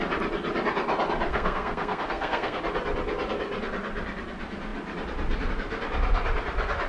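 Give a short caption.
Steam train's carriages rolling along the track with wheels clattering over the rail joints.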